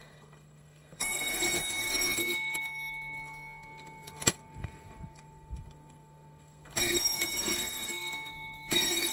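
Boeing 737 cockpit fire warning bell rings in three short bursts: once about a second in, then twice near the end. Each burst leaves a steady ringing tone that fades slowly, over a low steady hum. This is a pre-start test of the fire and overheat warning system.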